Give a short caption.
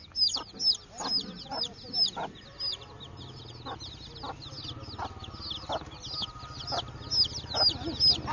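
Domestic chicken chicks peeping in a crowd.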